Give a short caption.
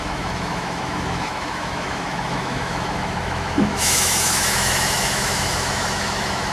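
Class 158 Express Sprinter diesel multiple unit pulling away from a station.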